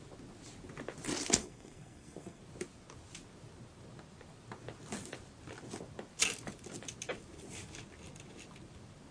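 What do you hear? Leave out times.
Paper sheets rustling and crinkling faintly as a young kitten crawls over them, in irregular bursts with light clicks.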